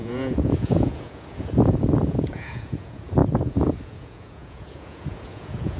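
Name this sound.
wind noise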